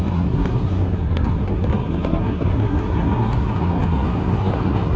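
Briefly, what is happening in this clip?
2001 Dodge Ram's 5.9 Cummins turbo-diesel inline-six pulling hard down the road while trailing black smoke, heard close from outside the truck.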